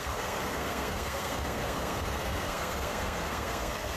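Fast, silt-laden glacial river rushing over its bed in a steady, loud rush.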